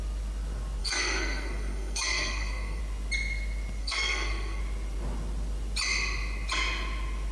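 Peregrine falcon giving short, sharp calls in the nest box, six in the space of about six seconds, each starting abruptly and dying away within half a second; one near the middle is a thinner, briefer note.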